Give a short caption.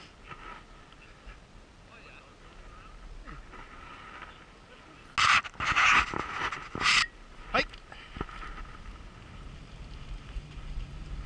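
Sled dogs panting as the husky team pulls the sled over snow.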